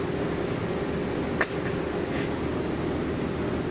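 Steady drone of a car in motion, heard from inside the cabin, with a single sharp click about one and a half seconds in.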